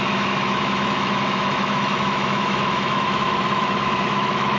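Generator engine running at a steady speed: a constant hum with a steady higher whine over it.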